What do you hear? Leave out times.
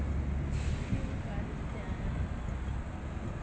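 City street traffic with a bus driving past close by.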